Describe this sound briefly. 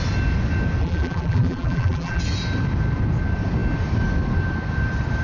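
Double-stack container train rolling past.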